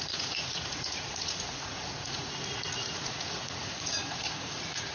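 Hot oil sizzling steadily with many scattered crackling pops as bread-and-egg snacks deep-fry in a kadai and are rolled over with a wire skimmer.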